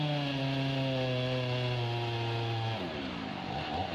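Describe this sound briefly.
Two-stroke Husqvarna chainsaw running under load, ripping lengthwise through a log.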